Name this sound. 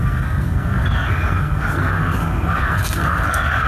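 animal chorus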